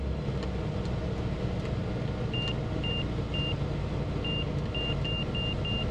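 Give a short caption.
Van's RV-12 cabin in the landing flare: the engine runs steadily at low power.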